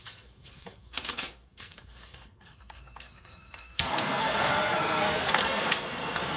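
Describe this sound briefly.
A handheld gas torch is handled with small clicks and a brief loud burst of noise.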